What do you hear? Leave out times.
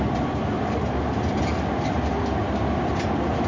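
Inside a city bus running at highway speed: steady engine and road noise, with faint rattling ticks.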